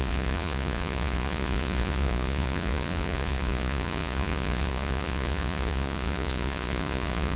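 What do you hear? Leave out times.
Steady rush of high water at a spillway, mixed with a low rumble of wind buffeting the microphone.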